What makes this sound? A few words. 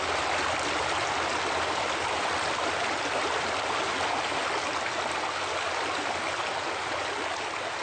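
river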